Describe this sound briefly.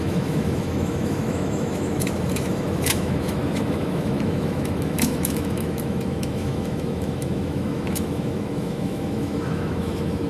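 Steady low background rumble, with a few sharp clicks and ticks as the screwdriver and wires are worked against the plastic switchboard terminals.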